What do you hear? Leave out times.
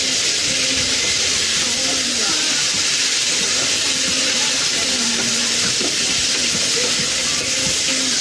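Noodles, vegetables and sauce sizzling on a hot flat-top griddle as they are stir-fried with spatulas: a steady, even frying hiss.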